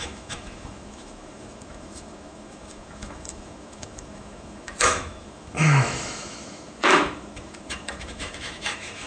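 Kar98k bolt's firing pin assembly being taken apart by hand against a bench vise: faint metal handling noises, with two sharp metal clicks about four and a half and six and a half seconds in, and a short rushing noise between them.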